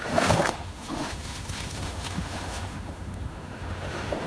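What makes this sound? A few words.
sea waves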